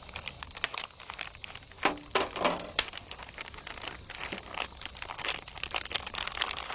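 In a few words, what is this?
plastic packaging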